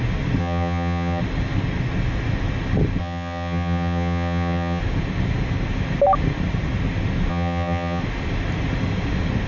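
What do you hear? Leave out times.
Steady cockpit noise of an Embraer Phenom 300 jet taxiing, its two Pratt & Whitney Canada PW535E turbofans at low taxi power.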